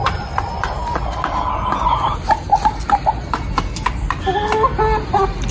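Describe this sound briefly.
Hens clucking softly while they peck into a plastic bowl, their beaks making many sharp taps.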